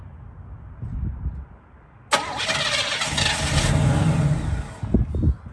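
Engine of an old Chevrolet sedan being cranked over, starting suddenly about two and a half seconds in and running for about three seconds before it stops, with a couple of thumps at the end.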